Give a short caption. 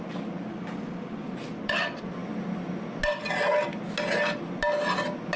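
Metal spoon knocking and scraping against a frying pan as pasta is tipped out onto a ceramic platter.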